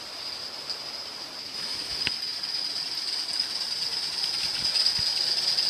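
Steady steam hiss from a Gauge 1 live steam model of a Pennsylvania E6s locomotive, growing louder as it approaches, with a few faint clicks from the track.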